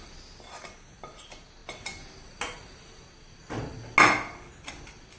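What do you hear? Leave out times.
A steel spoon clinking and scraping against a stainless steel bowl as spice powder is knocked off into it: a run of light clinks.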